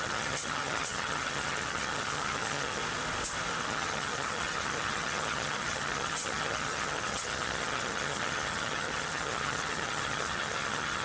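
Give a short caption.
Home-made Van de Graaff generator running, its salvaged ice-machine motor driving the rubber belt with a steady mechanical noise.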